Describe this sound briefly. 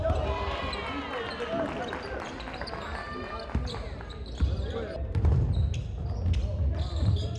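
Live basketball game sound in a large gym: a basketball repeatedly dribbled on the hardwood floor amid indistinct shouting voices of players and spectators.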